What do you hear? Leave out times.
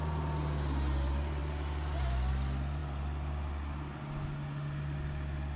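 Kubota V1903 four-cylinder diesel engine of a homemade hydrostatic-drive tractor running, its speed rising and falling several times as the tractor is driven, with a fainter whine that rises and falls along with it.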